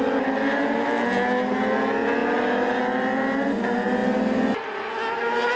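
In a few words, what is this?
motorcycle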